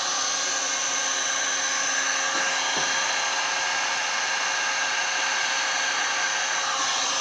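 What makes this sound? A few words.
heat gun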